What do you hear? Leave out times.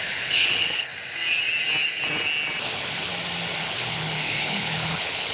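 Angle grinder with an abrasive disc grinding a stainless steel knife blank: a high motor whine over the hiss of the disc on metal.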